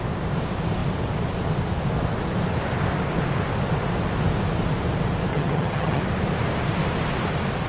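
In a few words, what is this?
ocean noise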